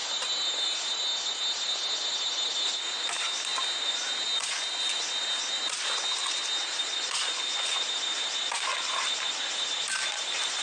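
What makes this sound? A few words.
chopping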